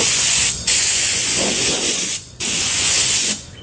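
Air blow gun on the hose of a Kobalt 8-gallon air compressor releasing compressed air in three hissing blasts with short breaks between them, the regulator turned all the way up and giving good pressure. The last blast stops shortly before the end.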